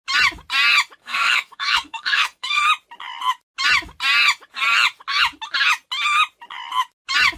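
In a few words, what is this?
animal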